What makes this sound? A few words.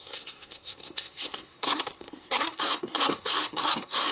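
sandpaper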